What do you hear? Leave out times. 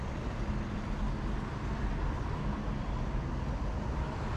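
City street traffic: cars passing one after another with a steady road hiss.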